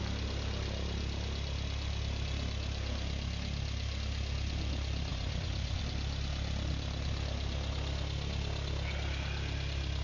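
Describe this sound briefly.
Four-cylinder Jabiru aircraft engine running steadily at constant speed on a ground run, driving its propeller.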